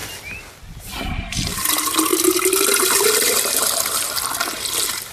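Water running from a campsite standpipe tap into a 750 ml plastic Super Sparrow water bottle, starting about one and a half seconds in. A rising tone shows the bottle filling.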